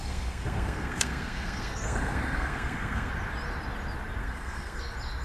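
Steady rush of creek water running over a shallow riffle, with wind rumbling on the microphone. A single sharp click about half a second in, a thin rising bird chirp about one and a half seconds in, and a quick run of short bird chirps near the end.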